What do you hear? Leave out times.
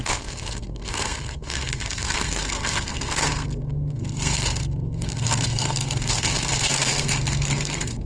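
Clear plastic wrapping crinkling and rustling as hands pull it off a packaged handbag.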